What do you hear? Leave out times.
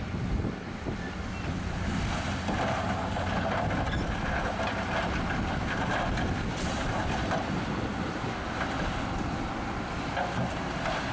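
Heavy diesel dump trucks running steadily while their tipper beds lift and loads of rock and dirt spill out.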